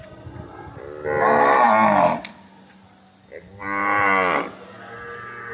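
Cattle mooing: two loud, drawn-out moos about a second long, the first about a second in and the second about three and a half seconds in, with fainter lowing before and after them.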